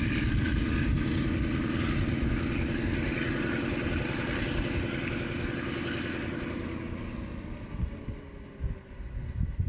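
Alsthom diesel-electric locomotive pulling away under power, its engine note steady and heavy, fading out as the train draws away.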